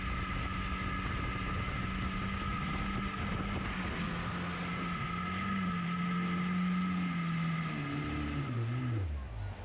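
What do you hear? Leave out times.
A small jet boat's engine runs hard at a steady high pitch over the rush of water and spray.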